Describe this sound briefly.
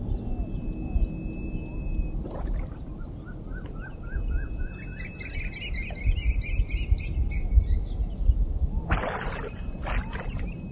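A bird calling: one held high whistle.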